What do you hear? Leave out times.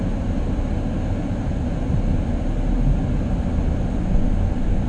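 Car on the road.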